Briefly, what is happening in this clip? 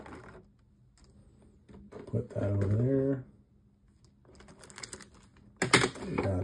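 Clicks and crinkling from a Pokémon TCG collection box's clear plastic insert and foil booster packs being handled, with a few short spoken words in between.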